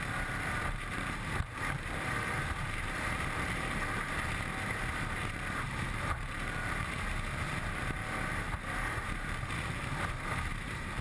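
A 1981 Cigarette 27 Squadron offshore powerboat running flat out, its 540 V8 with a Konrad stern drive running under heavy wind rush on the hull-mounted microphone and the hiss and splash of spray off the hull. The noise stays steady, with brief dips about one and a half seconds in and again near the end.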